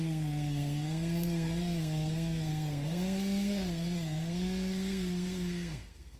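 Chainsaw engine running steadily at high speed, its pitch dipping and recovering about halfway through, then falling away as it winds down near the end.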